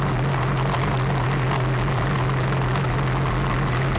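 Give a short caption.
Sport motorcycle riding at speed on a race track, picked up by a bike-mounted action camera: a loud, steady low drone mixed with noise that does not let up.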